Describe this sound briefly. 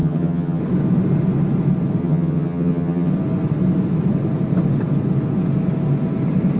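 Cabin noise inside a Boeing 777-200 airliner on final approach with flaps extended: a steady rush of airflow and engine noise.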